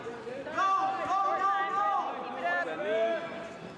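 People shouting from the sidelines: a long, drawn-out yell held on one high pitch starting about a second in, then a shorter shout near the end.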